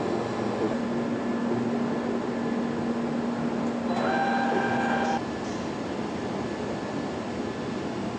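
Factory floor machinery running with a steady hum and hiss. About four seconds in, a louder pitched machine whine comes in and cuts off sharply about a second later.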